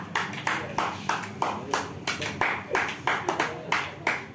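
A small group of people clapping together in a steady rhythm, about three claps a second.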